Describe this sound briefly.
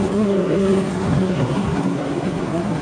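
Cabin sound of an old Mitsubishi Fuso Aerostar diesel bus on the move.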